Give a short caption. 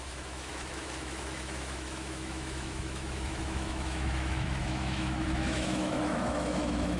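A small covered truck's engine running at a steady speed as it approaches along the road.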